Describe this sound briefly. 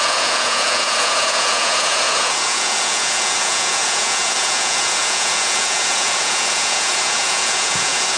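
Electric hot air gun running steadily, its fan blowing a stream of hot air while a hot-glue stick is melted into a mesh patch on a cracked plastic tank.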